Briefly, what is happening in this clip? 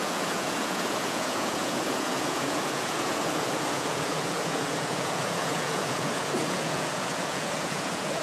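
Steady rushing of a shallow mountain stream running over rocks in small cascades.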